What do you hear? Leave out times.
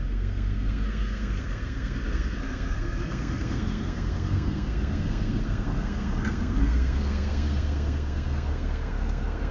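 City street traffic.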